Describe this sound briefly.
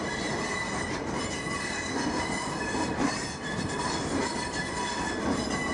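Wheels of a South Western Railway Class 455 electric multiple unit squealing as the train moves through station pointwork, several high steady squeal tones over the running noise, with occasional clicks of the wheels over rail joints.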